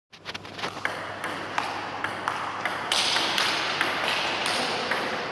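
Table tennis rally: the ball clicking sharply off the paddles and the table, two to three hits a second at an uneven pace, over a steady hiss of room noise.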